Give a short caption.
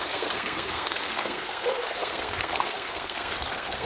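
Shallow stream water running over flat rock.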